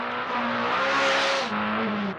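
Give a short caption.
Peugeot 208 T16 Pikes Peak race car's twin-turbo V6 running hard under load, its pitch stepping up and down with gear changes, with bursts of tyre and gravel noise.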